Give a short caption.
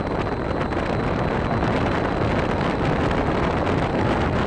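Strong artificial wind from a disaster-centre typhoon simulator blowing over the microphone.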